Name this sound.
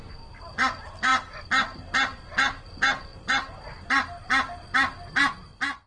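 goose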